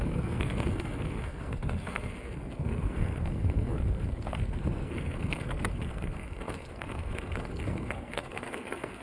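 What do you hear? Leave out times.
Wind rushing over the microphone of a mountain bike's mounted camera, with knobby tyres rolling over rocky, gravelly singletrack and many short rattles and clicks as the bike crosses rocks.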